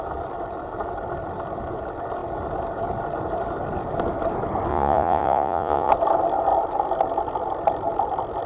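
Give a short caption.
Steady rushing of wind and tyre noise from riding a bicycle, with scattered light clicks.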